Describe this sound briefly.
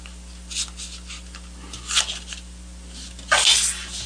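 A sheet of paper being folded and creased by hand.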